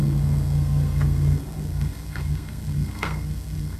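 A few faint taps as the stiff cardboard pages of a board book are handled and turned, over a low steady hum.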